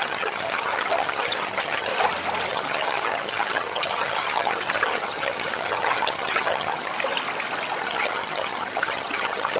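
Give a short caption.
Small waterfall running steadily, an even rush of splashing and trickling water. Faint low tones come and go underneath.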